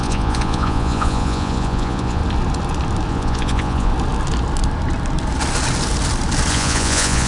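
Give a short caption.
Egg frying on a hot ridged grill pan over a gas stove.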